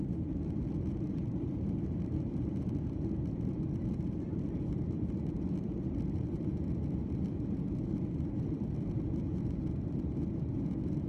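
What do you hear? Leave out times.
Steady low rumble of a Boeing 737-900's CFM56-7B jet engines and the rushing airflow, heard from inside the passenger cabin as the airliner climbs out through cloud.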